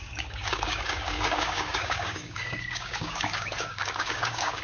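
A hand squelching and sloshing through thick slime in a basin, a continuous wet, crackling slop as it gropes about for a buried toy gun.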